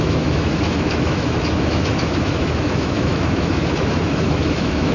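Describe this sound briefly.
Crop Star combine harvester running while cutting rice: a steady, loud engine drone with light rattling from the header and threshing machinery, heard from on board the machine.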